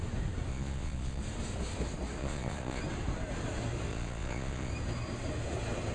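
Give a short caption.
Double-stack intermodal container train's well cars rolling past at close range: a steady low rumble and clatter of steel wheels on rail.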